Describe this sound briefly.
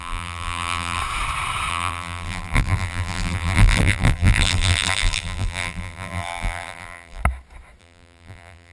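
Mountain bike crash heard from the rider's GoPro.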